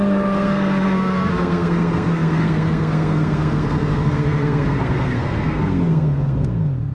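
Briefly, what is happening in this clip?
Snowmobile engine running under throttle with a steady, droning note. The pitch dips and recovers a few times as the throttle changes.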